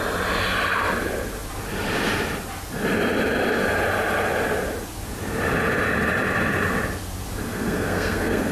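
A woman's slow, deep breathing, about five long breaths in and out with short pauses between them.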